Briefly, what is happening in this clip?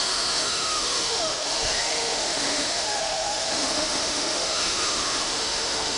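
Greenworks 82CS34 82-volt cordless chainsaw cutting through a red oak log, its electric motor's pitch sagging and recovering as the chain is leaned into the wood.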